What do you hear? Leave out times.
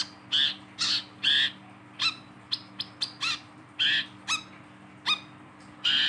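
Male brown-throated sunbird (wiceh, kolibri kelapa) calling while held in the hand.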